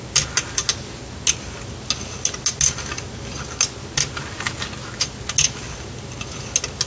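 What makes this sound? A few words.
paint brayer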